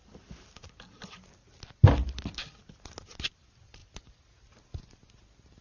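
A brief crackling rustle about one and a half seconds in, lasting over a second, followed by a few faint clicks.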